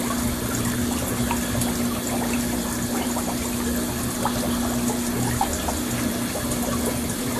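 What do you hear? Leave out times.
Water churning and bubbling under strong circulation in a small round tub pond, with a steady low hum underneath.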